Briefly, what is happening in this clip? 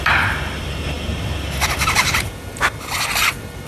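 A few short scratching, scraping strokes of a small hand tool, such as a needle file, on a small model-airplane part.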